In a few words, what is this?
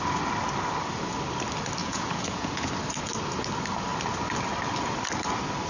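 clicks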